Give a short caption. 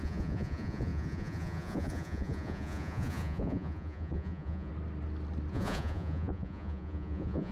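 Yamaha outboard motor running steadily under way, its hum mixed with wind buffeting the microphone and water rushing past the hull. Scattered sharp knocks of the hull slapping the waves.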